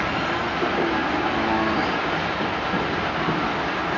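Steady rumbling background noise of a livestock yard, with no distinct knocks or calls standing out.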